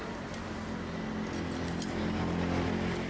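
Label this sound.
vehicle engine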